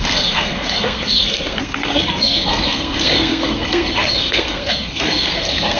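Birds calling in short chirps that fall in pitch, repeating every half second to a second, with a low cooing note about midway.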